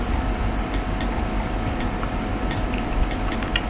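Computer mouse clicks: about half a dozen short, sharp clicks at irregular intervals, over a steady low hum.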